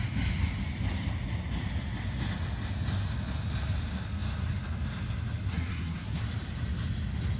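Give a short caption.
Norfolk Southern freight train's covered hopper cars rolling past on the rails, a steady low rumble that grows louder.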